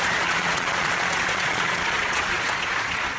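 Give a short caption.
Audience applauding.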